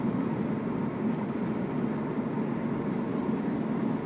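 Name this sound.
rooster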